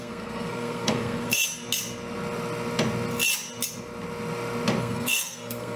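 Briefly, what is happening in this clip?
Homemade bandsaw-blade sharpener running over a steady motor hum.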